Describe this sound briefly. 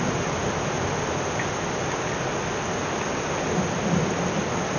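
Heavy rain pouring down steadily, an even dense hiss.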